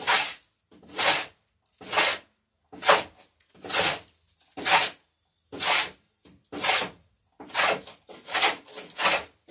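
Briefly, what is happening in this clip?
Hand plane shaving the edge of a wooden boat plank, cutting the bevel on the garboard plank.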